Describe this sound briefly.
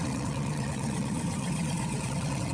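Off-road rock-crawling buggy's engine running steadily at low speed as it crawls over logs on a steep slope.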